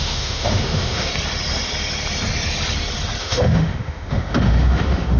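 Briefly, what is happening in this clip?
Side-loading recycling truck's suction-cup bin lifter raising and tipping a wheelie bin.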